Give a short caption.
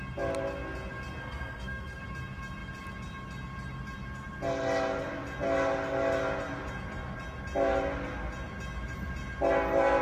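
Approaching freight locomotive's hybrid K5HLL-R2 multi-chime air horn.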